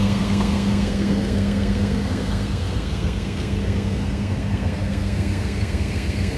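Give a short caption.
A steady low mechanical hum over a constant rumble.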